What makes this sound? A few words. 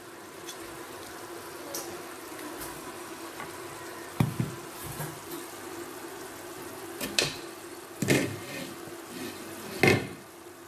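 skillet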